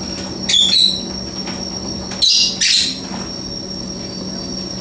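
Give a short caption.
Rosy-faced lovebirds bathing under a running kitchen tap.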